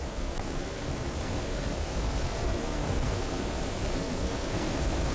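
Steady rushing noise with a heavy, unsteady low rumble, slowly growing louder: wind buffeting a treetop nest camera's microphone.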